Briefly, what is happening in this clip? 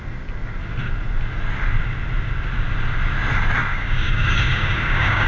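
Road traffic passing close by on a wet dual carriageway.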